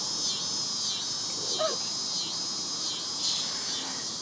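Cicadas buzzing in the trees: a high, steady drone that pulses in and out about every half second.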